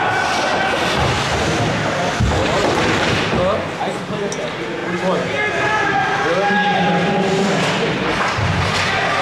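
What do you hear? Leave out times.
Ice hockey game in an arena: many voices shouting and calling throughout.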